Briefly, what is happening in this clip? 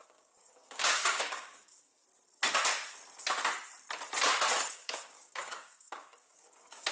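A Showdown rally.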